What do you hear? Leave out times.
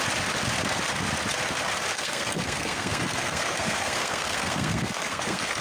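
Steady rain falling, an even hiss with an uneven low rumble underneath.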